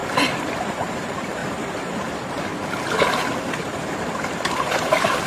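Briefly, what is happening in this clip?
Steady rush of shallow river water, with splashing from someone wading and groping through it by hand; a few louder splashes stand out.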